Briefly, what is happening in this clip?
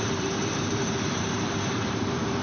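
Foundry shot blasting machinery running: a loud, even mechanical din with a constant hum tone throughout.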